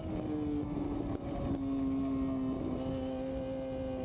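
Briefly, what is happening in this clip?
Suzuki GSX-R600 inline-four sport-bike engine running hard at high revs. Its pitch climbs and falls repeatedly, with sudden steps where gears are shifted.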